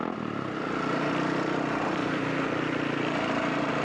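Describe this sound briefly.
Kawasaki KLX230 single-cylinder motorcycle engine pulling uphill under load.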